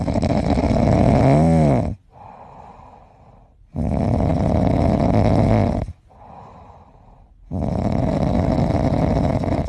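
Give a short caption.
A sleeping cat snoring.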